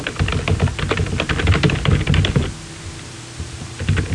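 Computer keyboard typing: a quick run of keystrokes for about two and a half seconds, then a pause and a few more keystrokes near the end.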